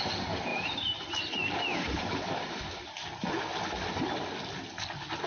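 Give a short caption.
Steady wash of pool water noise with light splashing from a swimmer doing freestyle. A bird calls several times in short phrases of quick sliding, chirping notes.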